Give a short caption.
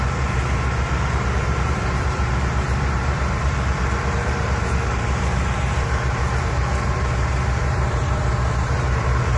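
Ford 3610 tractor's three-cylinder engine running steadily under heavy load as it hauls a fully loaded sugarcane trolley across soft field ground.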